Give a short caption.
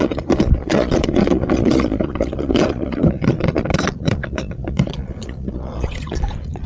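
Light splashing and a run of short clicks and rattles as a hooked queenfish is held at the water's surface beside an inflatable boat and gripped.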